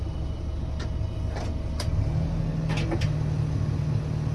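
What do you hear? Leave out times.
JCB 4CX backhoe loader's four-cylinder diesel engine running steadily, heard from inside the cab, with a few sharp clicks.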